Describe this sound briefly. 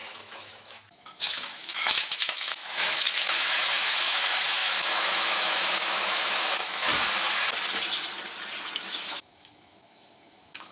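A string of kitchen sounds.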